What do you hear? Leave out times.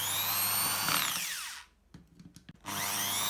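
Cordless drill-driver driving screws to fasten an LED bulb's LED board back into its finned housing.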